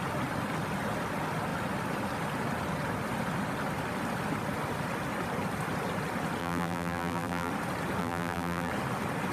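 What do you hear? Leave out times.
The Tanew river rushing over a low stepped stone ledge in small rapids: a steady, unbroken wash of running water.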